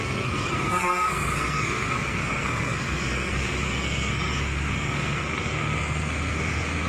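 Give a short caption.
Highway traffic passing close by.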